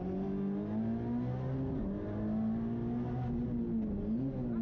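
Citroën C2 R2 rally car's engine heard from inside the cabin, pulling hard on a special stage. Its pitch dips briefly about two seconds in and again about four seconds in, then climbs back each time.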